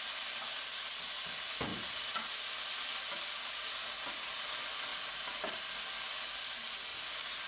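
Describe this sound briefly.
Tofu cubes frying in hot olive oil in a pan, giving a steady high sizzle, with a few light scrapes and knocks of a wooden spatula stirring them.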